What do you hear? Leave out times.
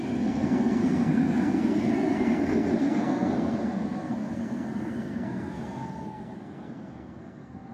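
Tram running along its tracks.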